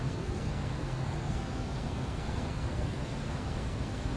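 Steady city traffic on a wet street: a constant low rumble with a hiss over it.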